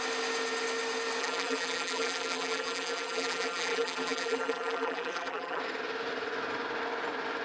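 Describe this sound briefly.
Metal lathe turning a bronze bushing on a mandrel under a heavy roughing cut: a steady motor hum and whine under the hiss of the tool cutting.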